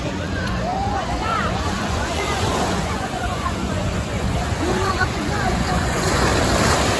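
Sea waves washing on a sandy shore, with wind on the microphone and a babble of many distant voices; a louder wash swells up near the end.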